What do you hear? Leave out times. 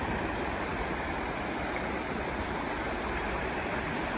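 Shallow river water rushing steadily over rocks and broken concrete slabs.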